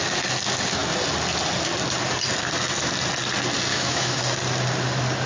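Masala-coated prawns sizzling in hot oil in a frying pan: a steady soft sizzle with a few scattered crackles, over a steady low hum.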